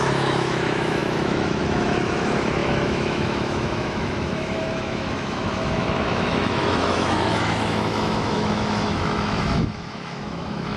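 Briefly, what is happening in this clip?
Jet airliner engines running at low power as the aircraft taxis across the airfield.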